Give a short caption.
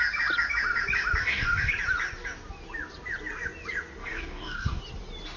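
Small birds chirping and twittering without a break.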